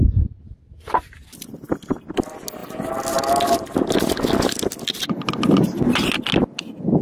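A short, loud low boom right at the start, then paper crinkling and rustling with sharp snips and ticks as scissors cut out a paper knife template and hands press it flat.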